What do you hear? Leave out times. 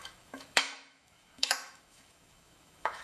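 Metal spoon scraping and tapping against a plastic plate, knocking ground spices off into a glass bowl: an irregular run of sharp clicks and scrapes.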